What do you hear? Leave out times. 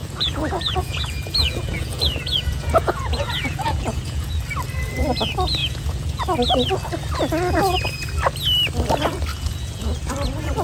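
Mixed flock of domestic geese, ducks and chickens feeding, with many short overlapping calls scattered throughout.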